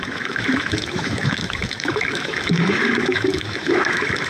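Water sloshing and gurgling around a camera held underwater, with many short, sharp clicks and crackles scattered through it.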